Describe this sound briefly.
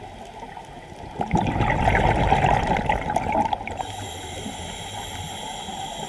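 Scuba diver breathing through a regulator underwater, three breaths: each starts with a hissing inhale through the demand valve.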